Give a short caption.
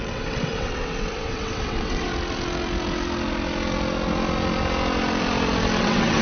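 A single-cylinder OS 95 four-stroke model engine in a radio-controlled de Havilland DH.60 Gipsy Moth runs steadily in flight overhead. Its pitch and loudness rise and fall as the plane passes.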